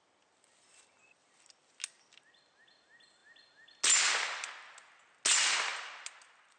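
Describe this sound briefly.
CZ Scorpion 9mm carbine fitted with a Rugged Obsidian 45 suppressor firing five suppressed shots.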